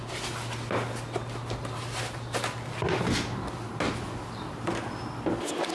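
Footsteps on a hard floor: a handful of sharp, unevenly spaced steps and scuffs over a low steady hum that stops near the end.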